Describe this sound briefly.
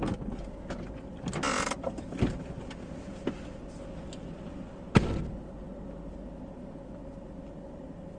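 Nissan Titan pickup's engine idling steadily, heard from inside the cab.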